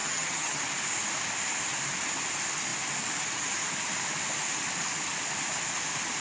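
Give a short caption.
Steady rush of a shallow river running over rocks and small rapids.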